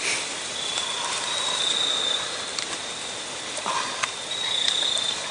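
An insect trilling steadily at a high pitch in stretches of about a second with short breaks, over a faint outdoor hiss, with a few soft rustles in between.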